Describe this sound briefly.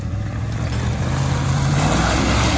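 Off-road 4x4's engine running under load.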